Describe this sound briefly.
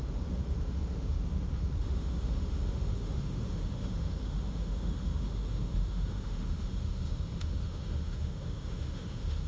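A moving car's engine and road noise heard from inside the cabin.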